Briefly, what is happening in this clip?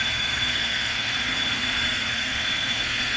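Steady cockpit drone of a Piper Cherokee's single piston engine and propeller in cruise flight, with a steady high-pitched whine running over it.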